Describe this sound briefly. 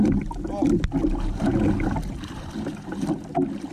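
Sea water lapping and slapping against the hull and outrigger of a small canoe in uneven, choppy pulses, with wind buffeting the microphone.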